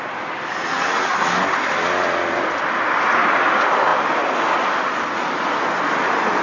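Classic Mini's A-series four-cylinder engine revving up and down as the car is driven hard through a cone slalom, getting louder about half a second in.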